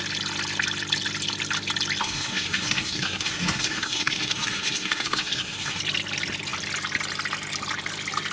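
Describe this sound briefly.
Water trickling and splashing steadily down a terrarium waterfall, with a low steady hum underneath.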